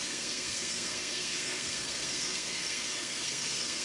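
Bathroom sink tap running in a steady stream of water into the basin.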